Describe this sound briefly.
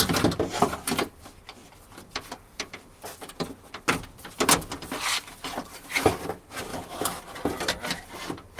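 Old window regulator and motor assembly being worked out of a Nissan Frontier's door: its metal rails and cable clank, rattle and scrape against the sheet-metal door frame in irregular knocks.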